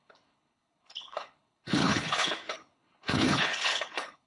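Stihl 010 AV two-stroke chainsaw being pull-started on high idle: a faint short tug about a second in, then two full pulls of the recoil starter about a second and a half apart, each a short burst of the engine cranking over.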